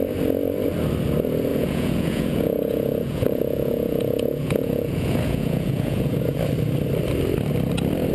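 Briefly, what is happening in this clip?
KTM 350 EXC-F's single-cylinder four-stroke engine running under way, its note rising and falling with the throttle, with clattering and rattles from the bike over rough ground.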